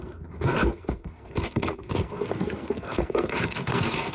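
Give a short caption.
Cardboard box being opened and handled: flaps and panels scraping and rustling, with irregular knocks as wooden toy pieces are slid out and set down.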